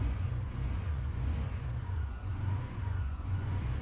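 Yamaha YBR125's single-cylinder four-stroke engine running on fresh oil, its revs rising and falling a little. The engine is only partly warmed up, neither cold nor fully hot.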